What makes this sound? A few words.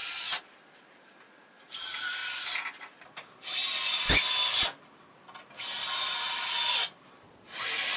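drill-driver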